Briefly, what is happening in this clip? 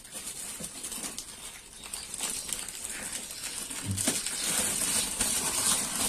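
Shiny metallic foil gift wrap crinkling and rustling as it is peeled back off a cardboard box, a dense run of small crackles.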